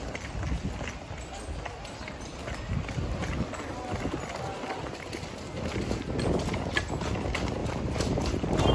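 Footsteps and a metal airport luggage trolley rattling along concrete pavement, with many small knocks and clatters and people's voices around. The rattle gets louder about eight and a half seconds in.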